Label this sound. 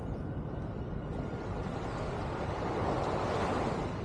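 waves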